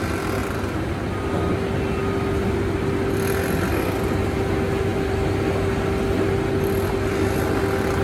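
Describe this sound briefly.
Heavy construction machinery running with road traffic going past: a steady engine hum over a traffic rumble.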